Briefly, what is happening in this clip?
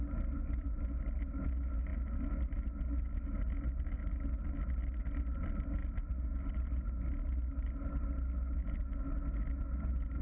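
Steady wind rush and tyre hum from a bicycle rolling along an asphalt road, picked up by a camera on the handlebars, with a constant deep rumble of wind on the microphone.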